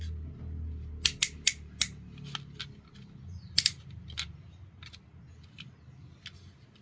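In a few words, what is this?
toys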